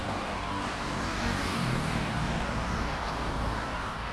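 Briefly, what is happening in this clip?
Road traffic on a city street: a steady hum of passing cars.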